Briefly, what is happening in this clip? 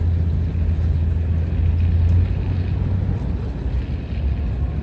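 Seaside ambience.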